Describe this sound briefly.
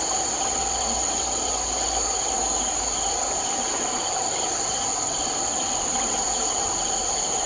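A steady, high-pitched chorus of insects droning without a break.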